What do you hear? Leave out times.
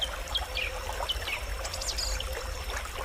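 Outdoor ambience of birds chirping in repeated short calls over a steady faint background, with water being poured into a wok of snails.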